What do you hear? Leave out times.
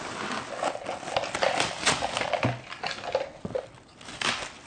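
Shiny metallic gift wrap crinkling and rustling as a present is unwrapped by hand, in irregular bursts with sharp crackles.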